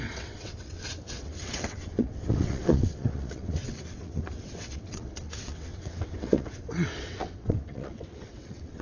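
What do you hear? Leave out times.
Irregular knocks, clicks and rubbing as gloved hands work metal parts around a car's alternator in the engine bay, over a low rumble of handling noise close to the microphone.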